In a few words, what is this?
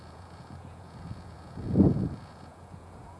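outdoor ambience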